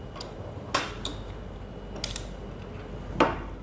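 Teak-wood and stainless-steel folding table frame parts being laid down and shifted on a glass tabletop, knocking and clacking against each other and the glass. About six sharp knocks come at uneven intervals, including a quick double knock near the middle.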